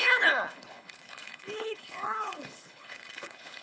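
Excited voices calling out wordless exclamations, a loud high one at the start and more around two seconds in, with wrapping paper crinkling faintly beneath.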